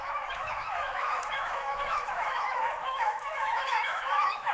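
A pack of beagles giving voice while running a rabbit, many overlapping yelps and bawls with no break.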